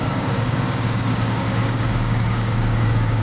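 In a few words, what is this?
tractor engine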